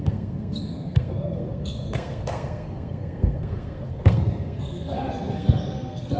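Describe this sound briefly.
Volleyball being played in a large echoing hall: a string of sharp, irregular slaps and thuds of the ball being served, hit and bounced, with players' voices calling out between them.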